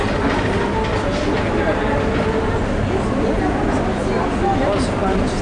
Taking the 'outside' escalator which ascends the 6 floors of the Centre Pompidou, Paris.
Paris, France, 24 July 2010, 15:30